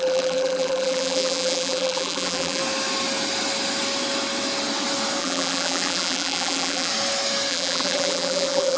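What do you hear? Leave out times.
Canister vacuum cleaner running steadily, a high motor whine over a strong rushing hiss, its hose sucking a string on a small plastic bag through a buried cable conduit.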